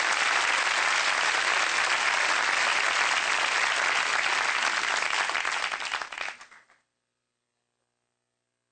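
Studio audience applauding steadily, then dying away about six seconds in, leaving near silence.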